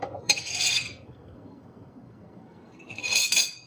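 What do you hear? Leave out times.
Dishes being handled at a stainless-steel sink: a ceramic plate, cup and metal cutlery clinking and clattering, in a string of sharp knocks and several longer clattering bursts.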